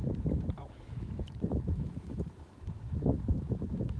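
Wind buffeting the microphone in low, uneven gusts, with small splashes of water against the side of the boat.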